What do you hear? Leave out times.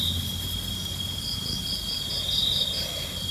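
Crickets chirping.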